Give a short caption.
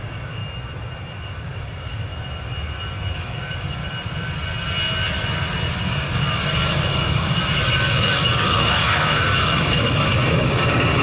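Jet airliner engines spooling up.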